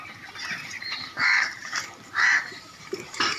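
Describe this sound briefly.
Doberman puppies squealing in short high calls as they crowd a steel feeding bowl.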